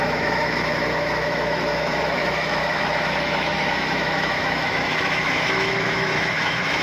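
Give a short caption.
Plate compactor's Honda GX single-cylinder four-stroke petrol engine running steadily as the plate works over gravel.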